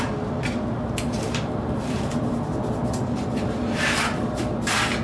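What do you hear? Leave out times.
A trowel scraping and spreading mortar along the top of a course of glass blocks: scattered short scrapes and taps.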